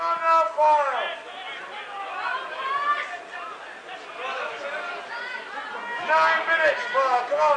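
Men's voices calling out and chatting among spectators, with the words unclear, over a steady hiss. The voices come in short spells: near the start, around two and a half seconds in, and again from about six seconds in.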